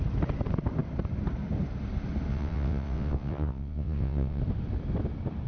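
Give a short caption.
Wind buffeting the microphone of a moving motorcycle, a Triumph Tiger 800, with its engine running underneath.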